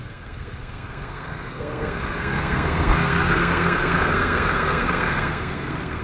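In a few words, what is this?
scooter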